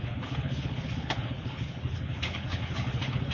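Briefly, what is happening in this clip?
An engine idling steadily with a fast, even low pulse, with a few light clicks over it.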